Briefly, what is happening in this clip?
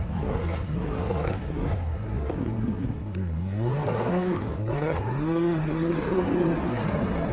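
The 2023 Ski-Doo Expedition Xtreme 900 ACE Turbo R snowmobile is running loud at speed. Its turbocharged three-cylinder four-stroke engine breathes through a Straightline Performance trail muffler.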